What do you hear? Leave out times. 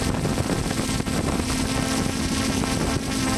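Multirotor drone's motors and propellers running with a steady hum, heard close from the drone's own camera.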